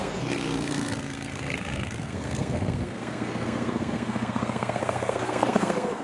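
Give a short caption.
Heavy diesel semi-trailer trucks in a convoy driving past one after another. Each truck's engine drones steadily and swells with a rush of tyre and wind noise as it goes by, several times over.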